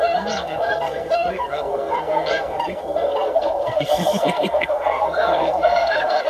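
Many geese honking at once, a dense overlapping chorus of short high honks that stops abruptly near the end.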